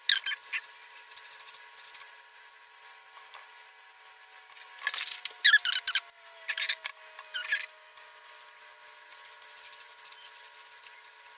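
Small drone parts being handled and fitted by hand: carbon-fibre frame plates and small aluminium standoffs clicking and rubbing against each other in short bursts, with lighter ticking near the end.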